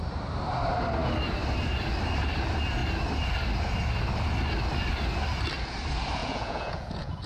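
An LNER InterCity 225 electric express passes at speed: a heavy rumble of wheels on rail with a rush of air, loudest from about half a second in and dying away near the end.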